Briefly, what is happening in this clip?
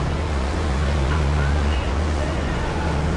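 Passenger ferry underway: a steady low engine drone under the rush of water from its wake and wind on the microphone.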